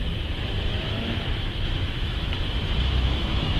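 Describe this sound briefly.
Silver compact sedan driving past close by.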